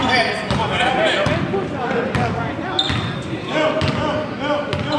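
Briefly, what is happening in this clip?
Basketball game on a hardwood gym floor: the ball bouncing and sneakers squeaking as players run the court, with players' voices calling out, all echoing in the gym.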